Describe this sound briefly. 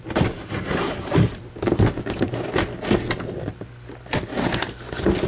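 Cardboard toy box being opened and handled: scattered clicks, taps and rustles of cardboard.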